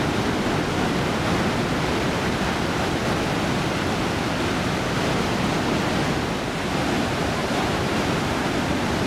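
Iguazu Falls: a heavy flow of muddy water plunging into the gorge, making a dense, steady rushing.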